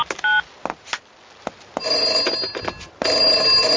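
Push-button telephone dialing, its last three keypad beeps, then a red rotary telephone's bell ringing twice as the call goes through.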